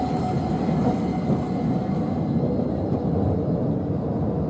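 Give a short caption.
Toei Arakawa Line 8900-series tram running past on its rails: a steady rumble of wheels and motors that grows louder as it passes close.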